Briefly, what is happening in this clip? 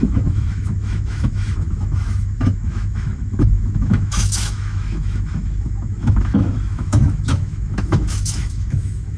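Kitchen handling in a campervan: scattered clinks and knocks of a stainless steel pot and utensils on the counter, with a few short rustles, over a steady low hum.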